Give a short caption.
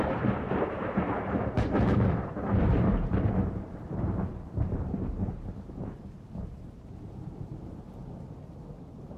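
A thunderclap.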